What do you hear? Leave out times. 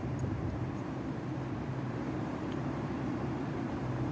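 A car engine running steadily at idle.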